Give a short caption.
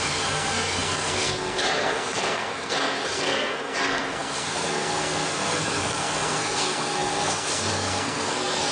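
Wood fire burning in a fireplace firebox, crackling steadily.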